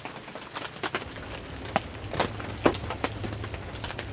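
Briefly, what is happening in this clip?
A dog eating from a metal bowl: rapid clinks and crunches against the bowl.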